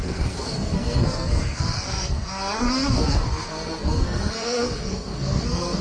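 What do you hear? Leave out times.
Several radio-controlled short course trucks racing, their motors whining up and down in pitch as they speed up and slow down around the track.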